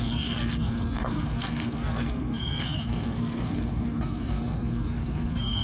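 Steady high-pitched insect buzz, with a few short faint chirps about a half, two and a half and five and a half seconds in.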